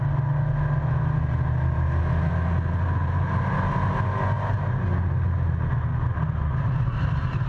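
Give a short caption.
Race truck engine at racing speed, heard from inside the cab.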